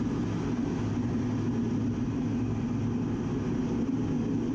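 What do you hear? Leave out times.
Steady loud cockpit noise of an A-10 Thunderbolt II in flight, heard inside the cockpit: its two General Electric TF34 turbofan engines and the airflow over the canopy, a low drone with a thin high whine above it.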